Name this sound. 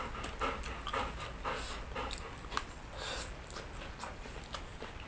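dog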